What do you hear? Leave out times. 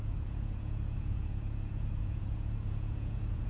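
Car engine idling steadily while stopped, a continuous low hum.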